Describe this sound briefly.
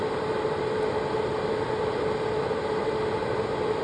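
Manicure dust-extractor fan running steadily with a constant motor hum and airflow hiss.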